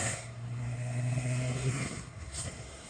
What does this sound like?
Sound effects > Animals
Mules - Mule Breaths, Close Perspective
Recorded with an LG Stylus 2022. A mule, a hybrid crossing sired by a donkey jack to a horse mare, took breaths through its nose.
hybrid, farm, breath, equine, donkey